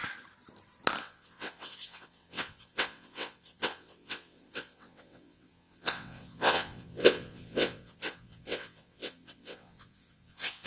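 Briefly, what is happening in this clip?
Chunks of half-roasted grey clay crunching and crumbling as fingers squeeze and break them, made crisp by the roasting: a long series of sharp, irregular crunches. A faint steady high whine runs underneath.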